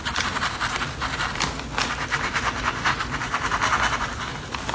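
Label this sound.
paintbrush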